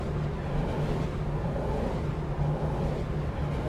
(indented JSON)
{
  "title": "觀音海水浴場, Guanyin Dist., Taoyuan City - Wind power tower",
  "date": "2017-01-04 08:58:00",
  "description": "Wind power tower, In the wind power tower below\nZoom H2n MS+XY",
  "latitude": "25.05",
  "longitude": "121.08",
  "altitude": "7",
  "timezone": "GMT+1"
}